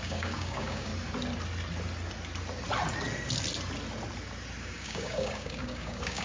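Water running from a pull-down kitchen faucet sprayer over a small dog's fur and into a stainless steel sink, a steady spray with a brief louder noise about three and a half seconds in.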